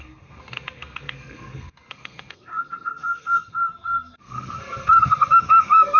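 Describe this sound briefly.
Female zebra dove (perkutut) giving its breeding call to draw males. A few spaced, soft notes come first.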